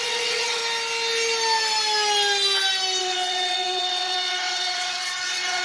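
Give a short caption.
Electric power tool motor running with a steady whine over a rasping hiss.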